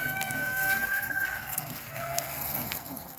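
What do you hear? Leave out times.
A farm animal's call.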